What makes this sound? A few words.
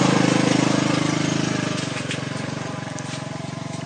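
vehicle engine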